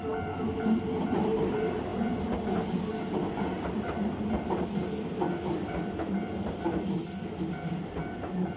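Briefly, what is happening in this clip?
Keisei 3500-series commuter train passing a level crossing.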